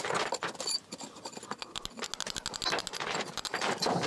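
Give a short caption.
Hammer striking a cold chisel in quick, irregular taps, chipping old lime-and-sand mortar out of a crack in a brick wall.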